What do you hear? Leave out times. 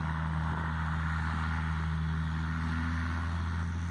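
Single-engine light aircraft's piston engine and propeller running steadily as the plane taxis.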